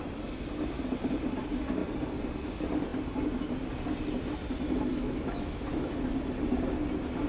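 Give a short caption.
Distant JS-class 2-8-2 steam locomotive working a long freight train, its exhaust and rolling wagons making a steady rumble.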